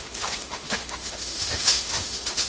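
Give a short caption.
Dry fallen leaves crackling and crunching under the steps of a running Labrador retriever and the person following it.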